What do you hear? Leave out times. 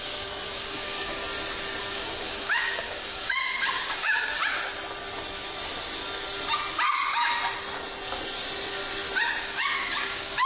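Pembroke Welsh Corgi puppy yapping at a robot vacuum in several clusters of short, high yips. The Roomba's steady running hum sits underneath.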